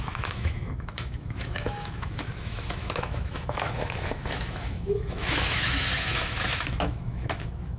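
A yellow paper mailing envelope being torn open and handled: scattered crinkles and paper rustles, with a longer stretch of tearing and rustling about five seconds in.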